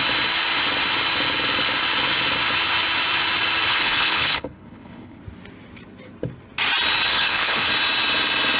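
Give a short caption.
Power drill running at a steady speed as it drives a long screw into an old crankshaft oil seal, so that the leaking seal can be pulled out.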